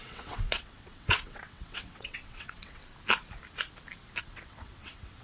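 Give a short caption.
A person chewing banana together with its peel, close up.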